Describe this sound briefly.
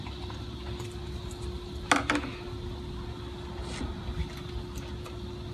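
Steady background rumble with a faint low hum.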